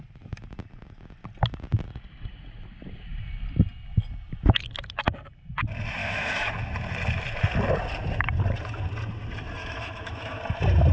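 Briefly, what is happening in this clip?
Muffled underwater noise picked up through a diver's camera housing: water gurgling and rushing, with scattered sharp clicks and knocks.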